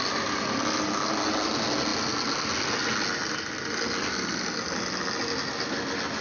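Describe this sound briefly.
Model railway locomotive, a model Class 60 diesel, running along the track hauling empty stone hoppers: a steady small electric motor whirr with a low hum.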